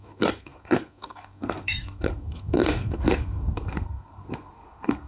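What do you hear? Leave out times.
Edible chalk being bitten and chewed right at a lapel microphone: a few sharp cracking bites.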